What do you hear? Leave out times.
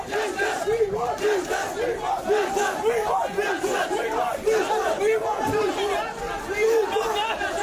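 A crowd of protesters shouting, many voices yelling over one another, loud and unbroken throughout.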